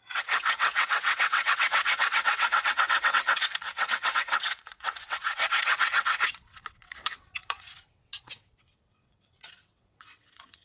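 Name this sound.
hand saw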